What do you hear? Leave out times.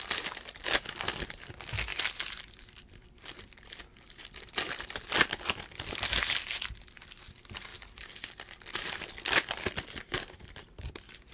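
Foil wrappers of Donruss Optic basketball card packs being torn open and crinkled by hand, in repeated bursts of tearing and crackling, one pack after another.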